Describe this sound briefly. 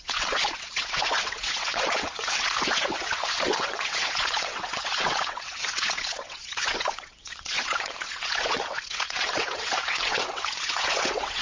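Feet wading through a shallow stream: irregular sloshing and splashing of water with each step, continuing throughout.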